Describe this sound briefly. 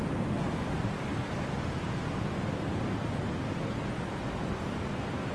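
Storm ambience over a city.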